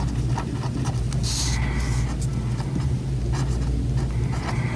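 Felt-tip permanent marker writing on paper, heard as a faint series of short strokes as a few characters are written.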